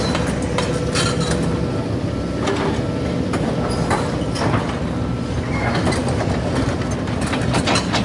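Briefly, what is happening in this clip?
Kobelco SK200 hydraulic excavator's diesel engine running steadily as it works, digging and loading dirt into a dump truck, with many sharp knocks and clanks from the bucket, boom and dirt.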